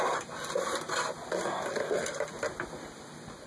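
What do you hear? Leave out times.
Scattered knocks and thumps of a mini basketball hitting an over-the-door hoop's backboard and the wooden door.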